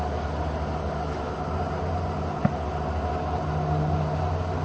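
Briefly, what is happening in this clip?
A football kicker's foot striking the ball.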